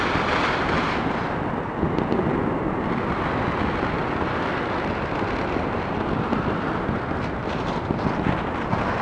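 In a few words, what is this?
fireworks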